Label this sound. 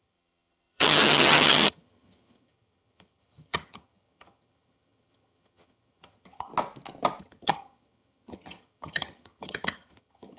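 stacking cups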